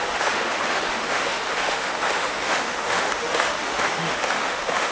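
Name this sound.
audience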